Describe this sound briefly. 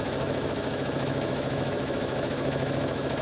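Domestic sewing machine running at a steady speed, stitching a set stitch pattern through water-soluble film, with a fast, even chatter of needle strokes over its motor hum.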